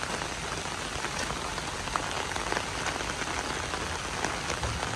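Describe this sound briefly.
Steady rain falling on a wet paved path, grass and trees: an even hiss dotted with many small ticks of individual drops.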